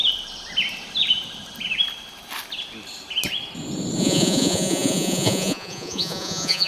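A bird calling with repeated falling chirps about twice a second, then a sharp click and a butane-propane canister camping stove's burner running with a steady rush for about two seconds. Near the end, a quick series of high chirps.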